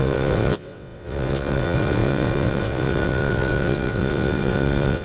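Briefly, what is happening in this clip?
Steady hum and rushing room noise under running ceiling fans, with faint steady tones.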